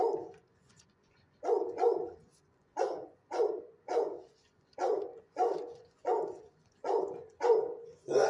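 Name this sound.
dog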